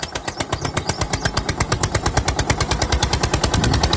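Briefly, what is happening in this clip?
Eicher 242 tractor's diesel engine chugging with a rapid, even beat as it drives through mud and standing water, growing louder as it approaches and stays close.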